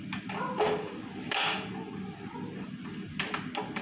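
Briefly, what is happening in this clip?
Plastic control knob on a Pigeon gas stove clicking as it is turned by hand: a string of short, sharp clicks.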